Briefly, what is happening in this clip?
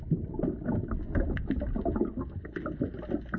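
Muffled underwater noise heard through a submerged camera: water movement and bubbles, with a run of small clicks and knocks from hands working on a saildrive propeller.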